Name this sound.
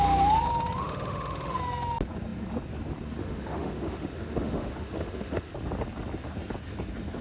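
siren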